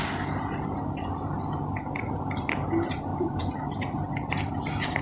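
Young rabbit chewing a green leaf: faint, quick, irregular crisp clicks of its teeth cutting and grinding, several a second.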